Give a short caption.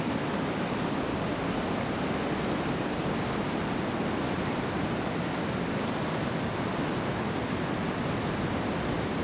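Heavy ocean surf and rushing shallow water, a steady even rush with no breaks.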